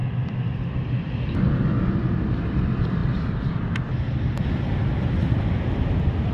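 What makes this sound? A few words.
wind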